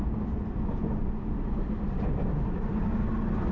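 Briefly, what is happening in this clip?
Cabin noise of a Tobu Spacia X electric limited express train in motion: a steady rumble of running gear and wheels on rail.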